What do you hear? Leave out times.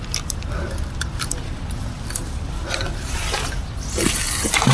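A fishing rod and spinning reel being handled, giving scattered small clicks and ticks over a steady low rumble.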